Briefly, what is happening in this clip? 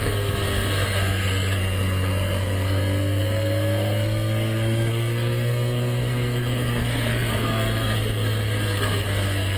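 Motorcycle engine running on the move, its note rising and falling with the throttle through the bends, over steady wind noise.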